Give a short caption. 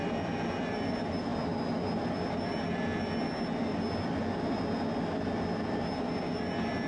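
Jet engine noise from fighter jets landing side by side.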